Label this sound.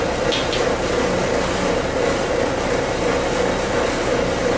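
machine hum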